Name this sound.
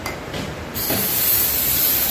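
spray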